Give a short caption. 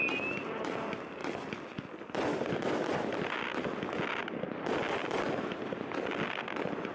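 Ghettoblaster 144-shot (4×36) fireworks combination cake firing, rapid shots launching one after another with bursts and dense crackling, without a break.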